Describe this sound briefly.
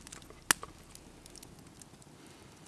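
Garlic cloves peeled by hand: papery skins crackling and tearing in scattered small clicks.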